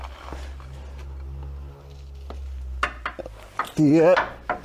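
Metallic clinks and knocks from a steering rack and tools being handled during fitting, over a steady low hum. A brief vocal sound comes about four seconds in.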